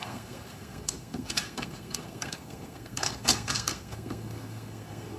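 Scattered light clicks and taps as hands fit a small wooden block and hardware against a sawmill's metal blade guard, a quick cluster of them about halfway through.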